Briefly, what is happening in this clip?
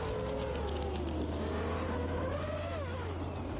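Motor and engine sound at a drag strip.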